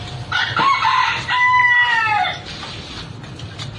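A rooster crowing once, a call of about two seconds that rises, holds and falls away at the end.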